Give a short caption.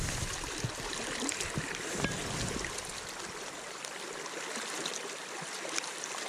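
River current flowing and lapping around a wading angler, a steady watery hiss with small splashes. It is louder.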